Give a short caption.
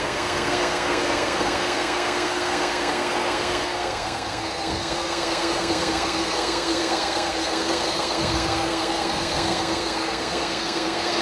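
Steam hissing steadily from a small Baldwin-built narrow-gauge steam locomotive standing at rest, with a faint steady hum underneath.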